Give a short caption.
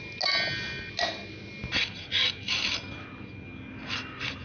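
Scattered clinks and knocks of a stainless-steel mixer-grinder jar as ingredients are put into it, several with a short metallic ring.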